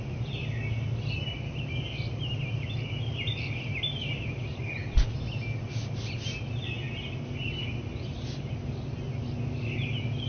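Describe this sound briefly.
Many small birds chirping continuously over a steady low background rumble.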